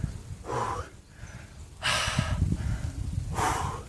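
A man's heavy breathing from the effort of climbing a steep slope under a large backpack: four loud breaths about a second and a half apart, with low irregular thuds of steps and pack movement underneath.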